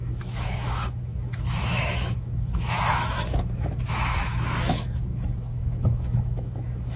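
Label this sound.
pet brush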